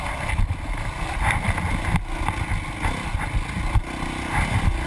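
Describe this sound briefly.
Dirt bike engine revving up and down as the bike is ridden hard over a rough trail, heard close up from the bike, with low wind rumble and scattered clattering knocks from the bike over bumps; one sharp knock stands out late on.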